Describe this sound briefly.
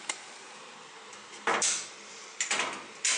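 Sheet-metal door of an electrical control cabinet being swung shut and latched: a single click.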